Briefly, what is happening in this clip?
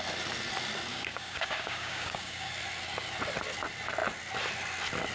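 TrackMaster motorized toy train engine running on plastic track: a steady electric-motor whir.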